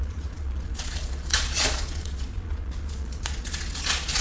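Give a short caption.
Foil trading-card pack wrappers crinkling and tearing as they are ripped open and peeled off, in about five separate bursts, over a steady low hum.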